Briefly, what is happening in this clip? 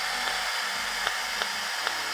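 Ulike Air 10 IPL hair removal device running in fast mode.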